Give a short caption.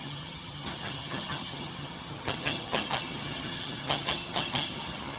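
Class 390 Pendolino electric train passing the platform: a steady rumble and rush of the carriages, with wheels clicking over rail joints.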